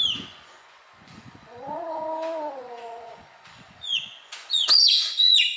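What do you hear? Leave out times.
A kitten meows.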